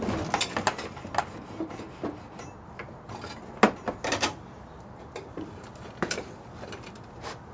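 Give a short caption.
Irregular metal clinks and knocks of tools being rummaged through in a metal bucket of parts.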